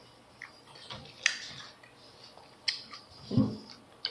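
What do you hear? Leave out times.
Close-up, open-mouthed chewing of crunchy frosted flakes cereal with milk, in irregular crunchy bursts.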